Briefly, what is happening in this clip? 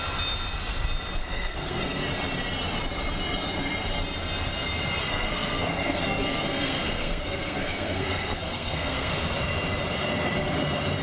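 VIA Rail GE P42DC diesel locomotive and its passenger coaches rolling past slowly as the train brakes for a station stop.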